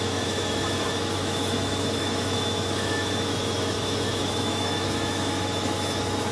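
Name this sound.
mechanical hum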